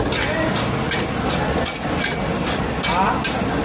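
A steel spatula scraping and striking a large wok as egg fried rice is stirred and tossed over the flame, with about six sharp metal clinks over a steady frying sizzle.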